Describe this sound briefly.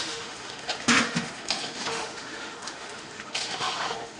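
Raw chicken pieces being dropped by hand into a pot of wet onion-tomato masala: irregular wet plops and squelches.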